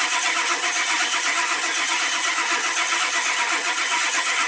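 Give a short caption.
1991 Ford F-250's 7.3-litre IDI diesel being cranked on the starter on a cold start.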